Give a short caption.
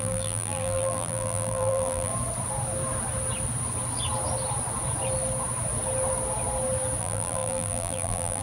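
Outdoor wetland ambience: many short, high bird chirps and a steady high-pitched insect drone over a low hum.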